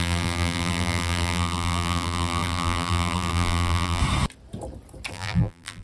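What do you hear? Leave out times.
Water at a rolling boil in a pan on a gas stove, a steady bubbling rush.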